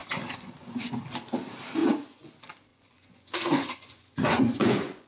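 Clear plastic bag wrapped around bare-root roses crinkling and rustling as it is handled and lifted out of a cardboard box, in irregular bursts with a lull near the middle.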